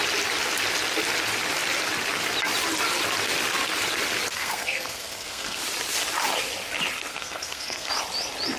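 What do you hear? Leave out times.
Vegetable curry sizzling in a large metal karahi as it is stirred with a wooden spatula.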